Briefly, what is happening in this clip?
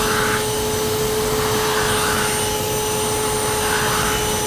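Small inexpensive canister vacuum cleaner running steadily with a constant hum, its motor muffled in a closet and drawing air through a long hose to a deshedding comb attachment. A few brief swells of hiss rise over it as the comb is stroked through a long-haired Persian cat's coat, sucking up the loose fur.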